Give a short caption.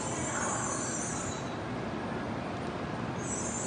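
An N700A Shinkansen train rolling slowly alongside the platform as it comes in to stop.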